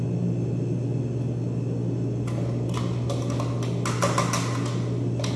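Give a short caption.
Glass noodles and a plastic bowl being handled over a wok of boiling stock.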